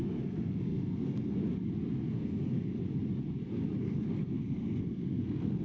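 Steady low roar of an airliner in flight, engine and airflow noise as heard inside the passenger cabin.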